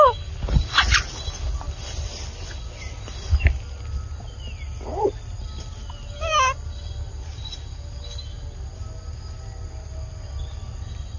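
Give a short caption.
Young macaques calling: about a dozen short squeals and whimpers, each falling in pitch, some high and thin and some lower.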